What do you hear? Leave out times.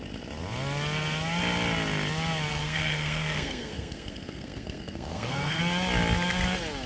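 Top-handle chainsaw running as it cuts into a tree limb, its engine pitch rising and falling with the throttle.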